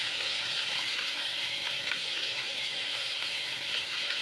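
Chopsticks stirring a cornstarch-and-water slurry in a ceramic bowl, ticking lightly against the bowl about three times a second, over a steady sizzle of minced chicken frying in the pan.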